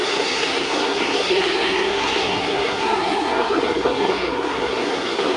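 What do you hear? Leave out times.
A field of 600cc wingless micro sprint cars racing, their high-revving motorcycle engines overlapping in a loud, steady drone, with many pitches rising and falling as the cars accelerate and back off.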